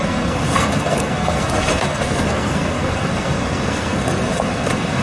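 Small plastic wiring connectors and wires being handled under a pickup's steering column, with light clicks and one sharp click about two seconds in as a connector snaps together, over steady background noise.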